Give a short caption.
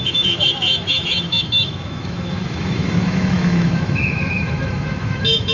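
Motorcade of cars and other vehicles running in traffic with a steady engine and road rumble, and car horns tooting again and again, several at once in places.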